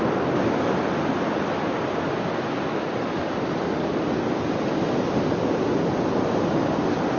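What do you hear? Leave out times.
Ocean surf breaking and washing up a sandy beach: a continuous rushing wash that swells and eases slowly as each wave comes in.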